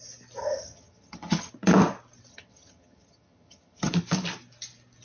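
A household pet's short calls: two brief ones near the start and a louder one midway. Then a few clicks and rustles of ribbon and artificial flowers being handled.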